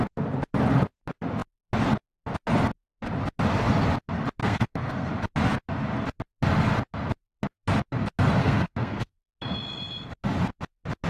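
Class 60 diesel locomotive, with its Mirrlees V8 engine, running as it hauls a train of loaded coal hopper wagons. The sound keeps cutting out to silence a few times a second, and a brief high whine comes about nine and a half seconds in.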